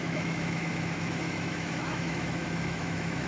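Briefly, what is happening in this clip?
Drag-racing pickup truck engine idling steadily, with no revving. A thin, steady high tone runs over it.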